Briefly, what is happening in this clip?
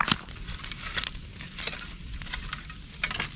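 Wood bonfire crackling, with frequent sharp pops and snaps over a low steady rumble.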